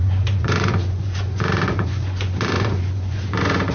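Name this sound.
building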